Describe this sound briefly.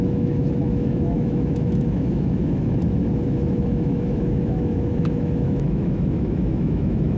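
Steady engine and airflow noise inside a passenger airliner's cabin on its landing approach.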